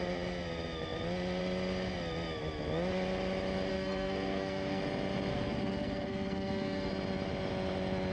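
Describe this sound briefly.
Mosquito Air homebuilt helicopter's engine and rotor running in flight, heard from onboard.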